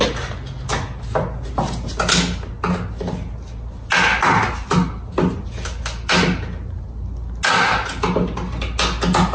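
Irregular clicks, clatters and knocks of parts being handled and pulled out of an open Lexus GS 350 door, with sharper knocks about four and seven and a half seconds in.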